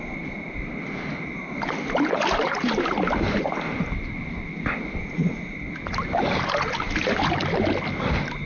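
Kayak paddle strokes dipping and splashing in calm lake water, with drips off the blade, starting about two seconds in.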